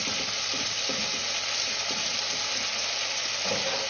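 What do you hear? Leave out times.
Chopped onion and vegetables sautéing in oil in a nonstick frying pan, with a steady sizzle. A silicone spatula stirs and scrapes the pan at irregular intervals.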